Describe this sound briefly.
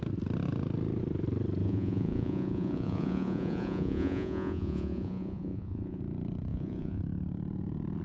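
Trail motorcycle engine running under load, its revs rising and falling, over a heavy rumble of wind on the microphone. Late on, the revs swing up and down several times in quick succession.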